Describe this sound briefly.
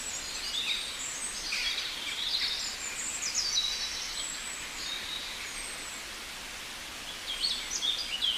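Small birds chirping and twittering faintly in scattered bursts, over a faint steady hiss.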